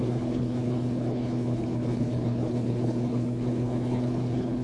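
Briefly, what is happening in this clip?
Honda motorcycle's engine running at a steady speed while cruising: a constant hum with no change in revs, over a haze of road and wind noise.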